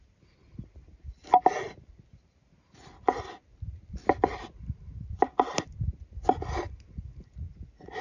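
Chef's knife cutting cherry tomatoes on a wooden cutting board: about six sharp knocks of the blade on the board, irregularly spaced, each followed by a brief soft rasp.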